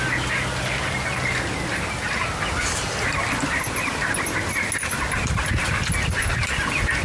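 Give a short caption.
Birds chirping and chickens clucking.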